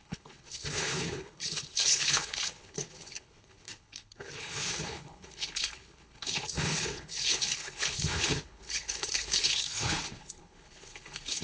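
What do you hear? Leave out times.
Hands squeezing, scooping and sprinkling crushed chalk powder.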